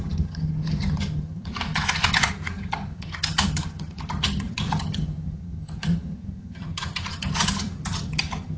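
Typing on a computer keyboard: quick runs of keystrokes in several bursts separated by short pauses, as code is entered.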